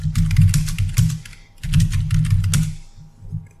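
Typing on a computer keyboard: two runs of quick keystrokes with a short pause between, stopping near three seconds in.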